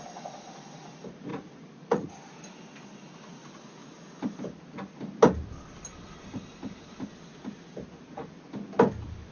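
A pint of beer being pulled through a bar pump into a glass: three solid knocks from the pump handle, about three and a half seconds apart, with smaller clicks and the pour in between.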